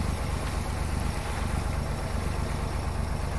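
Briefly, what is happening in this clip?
A sailboat's inboard diesel engine running steadily under way: a low, even drone with a fast regular pulse.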